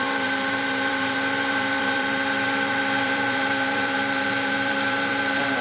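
Pro Light CNC milling machine running steadily, its spindle motor giving a constant whine over a hiss as the end mill cuts into a block of machinable wax.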